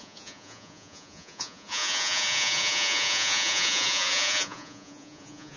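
Cordless drill-driver running under load for about two and a half seconds, working into the steel angle-profile frame, with a steady motor tone; it starts about one and a half seconds in after a small click and stops abruptly.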